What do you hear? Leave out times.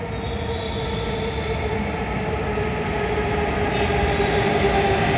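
An E7/W7-series Hokuriku Shinkansen train arriving along the platform. Its running sound grows steadily louder with a slowly falling hum.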